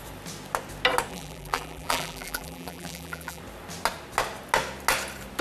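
Hammer tapping a steel pry bar driven into a rusted, thin freeze plug in the engine block to work it out. About ten sharp taps come in two bunches, the loudest a little past one and a half seconds in.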